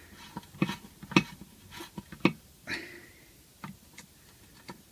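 Irregular light clicks and ticks of a hand screwdriver working the mounting screws of a Briggs & Stratton Classic carburettor into its metal fuel tank, the screws only being nipped down, not tightened.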